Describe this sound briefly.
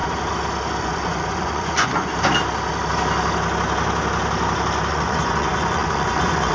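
An engine idling steadily.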